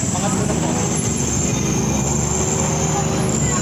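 Steady outdoor street and traffic noise, with the engine of a passing vehicle rising and falling in pitch about halfway through, and a thin, high, steady whine above it.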